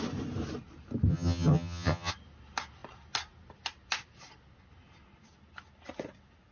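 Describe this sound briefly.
Cardboard packaging being handled and opened on a wooden tabletop: rubbing, scraping and light knocks and taps.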